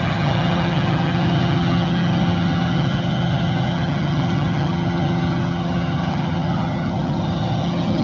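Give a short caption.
Exmark Turf Tracer walk-behind mower's Kohler Command engine running loudly.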